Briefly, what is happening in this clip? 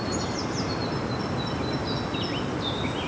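Small songbirds singing in repeated bouts of rapid high chirps and trills over a steady background hiss.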